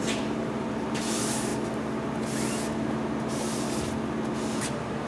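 Cloth rag wiping surplus glue off fabric on an aircraft aileron: a series of short swishing rubbing strokes, about one a second, over a steady low hum.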